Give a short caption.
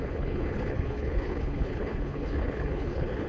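Quicksilver ultralight's engine and pusher propeller running at a steady cruise setting in low flight.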